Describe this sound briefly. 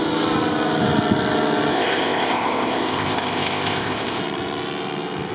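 Twin-engine propeller airplane flying past overhead, its engines droning steadily.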